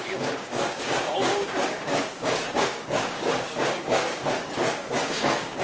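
Steam exhaust of No. 4, a 1916 2-6-2 Prairie-type steam locomotive, pulling its train. It gives an even beat of chuffs, about two to three a second, over a steady hiss of steam.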